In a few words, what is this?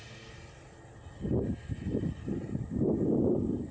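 rumble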